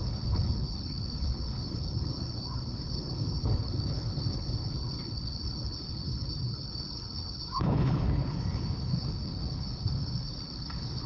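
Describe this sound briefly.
Aerial firework shells bursting at a distance.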